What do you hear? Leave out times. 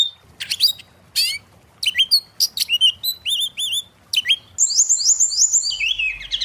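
Oriental magpie-robin singing.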